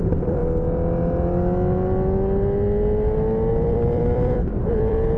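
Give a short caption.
Motorcycle engine under way.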